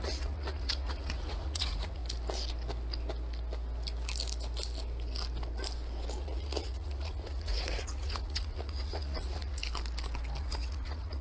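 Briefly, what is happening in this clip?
A person chewing and crunching mouthfuls of food close to the microphone, with many short sharp crunches and mouth clicks all through, over a steady low hum.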